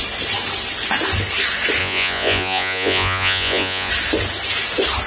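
Wooden spatula stirring and scraping moist crumbled khoya and ghee-cooked grated bottle gourd around a nonstick kadhai, with a soft sizzle underneath. The spatula gives a short wet scrape about twice a second.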